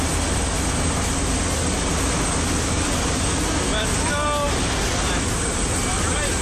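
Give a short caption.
Loud, steady drone of a small jump plane's engine and rushing air inside the cabin with the side door open, with scattered shouts and voices over it.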